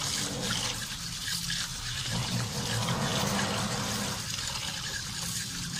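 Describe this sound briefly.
Tap water running and splashing into a plastic basin while hands swish and rinse moringa leaves in it.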